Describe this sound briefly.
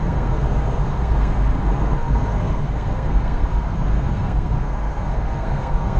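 Steady road noise of a car travelling at highway speed, heard from inside the cabin: tyre and engine rumble, deepest and loudest in the low bass.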